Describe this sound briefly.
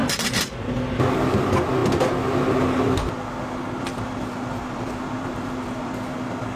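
Steady hum of a kitchen appliance's motor or fan.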